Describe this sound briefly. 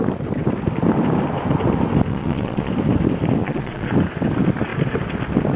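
Continuous rumbling noise of a four-wheeled dog-training cart rolling along a dirt trail behind a team of running huskies, mixed with wind buffeting the microphone.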